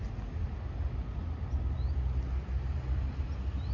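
Low, steady rumble of a tram moving away along snowy tracks, with a few faint short chirps.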